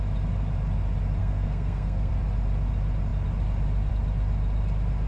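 Semi truck's diesel engine running at a steady drone, heard from inside the cab, under an even rush of road and wind noise.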